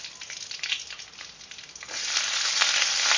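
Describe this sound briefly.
Hot vegetable oil in a large metal curry pot crackling lightly around a frying green chili.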